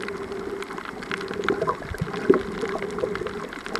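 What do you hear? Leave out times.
Underwater sound: a muffled, steady water noise with a constant scatter of sharp clicks and crackles.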